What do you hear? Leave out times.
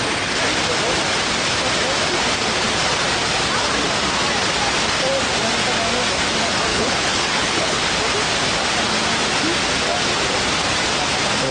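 Steady rushing of running water, an even hiss that holds at one level throughout, with faint distant voices underneath.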